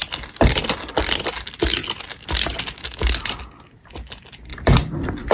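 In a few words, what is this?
screwdriver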